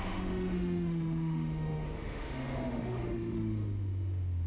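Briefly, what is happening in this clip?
Race car engine under hard use.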